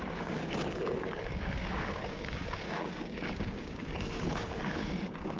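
Mountain bike riding over a dirt singletrack: a steady rush of tyres on dirt with short knocks and rattles from the bike over bumps, and wind buffeting the action-camera microphone.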